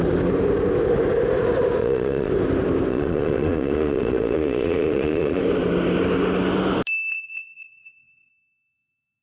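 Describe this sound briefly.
Motorcycle engine running in traffic with steady engine tones, from a Kawasaki Z400 among the surrounding vehicles.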